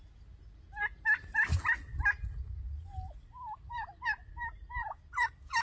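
Domestic turkeys calling: a fast run of loud calls about a second in, then a string of shorter calls.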